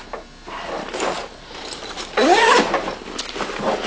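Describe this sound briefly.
Nylon backpack being handled and turned over on a table: fabric rustling, with the clatter and rasp of its straps, buckles and zips.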